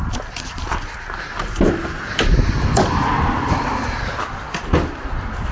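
Footsteps on gravel, then the rear door of a VW Transporter van being unlatched with a sharp click about one and a half seconds in and swung open, with a few smaller knocks after.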